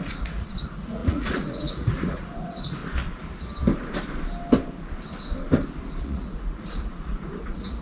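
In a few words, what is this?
cricket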